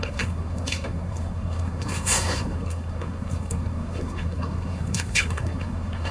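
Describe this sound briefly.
Close-miked wet mukbang eating sounds as spicy chicken feet and mushrooms are eaten by hand: scattered sticky smacks, squelches and lip clicks, a few of them sharper, over a steady low hum.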